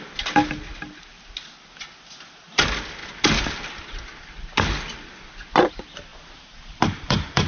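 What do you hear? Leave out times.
Hammer blows on wood, nails being driven into a wooden door frame.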